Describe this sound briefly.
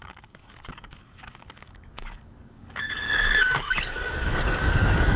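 Team Associated RC18T2 electric RC truck's motor and gears whining, heard from a camera mounted on the truck, the pitch rising and falling with the throttle over a rumble and rattle of tyres on pavement.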